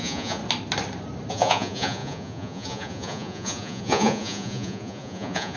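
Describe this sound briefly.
Light plastic cups clattering and scraping on a tile floor as they are gathered up by hand.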